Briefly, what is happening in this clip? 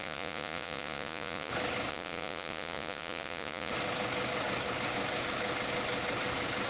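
Toyota Hilux pickup's engine idling steadily.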